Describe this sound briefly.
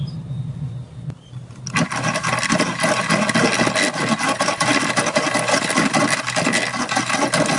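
Restored hand-cranked coil winding machine being cranked fast, its geared spindle spinning.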